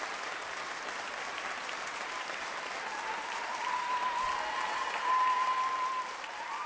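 Concert audience applauding, with a held high tone rising above the clapping from about two and a half seconds in.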